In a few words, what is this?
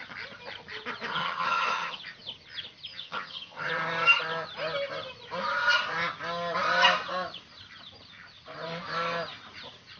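waterfowl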